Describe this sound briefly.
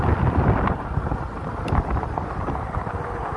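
Wind buffeting the microphone as a fat-tire electric bike rides down a dirt trail.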